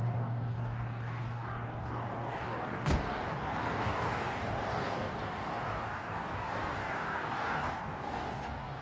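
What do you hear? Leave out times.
A motor vehicle running.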